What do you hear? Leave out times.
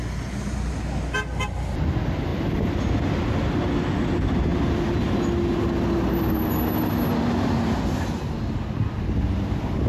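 Semi-truck diesel engines rumbling as the rigs pull slowly past.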